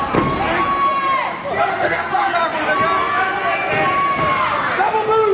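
Spectators at a wrestling match shouting and yelling, with a couple of long drawn-out calls rising above the other voices.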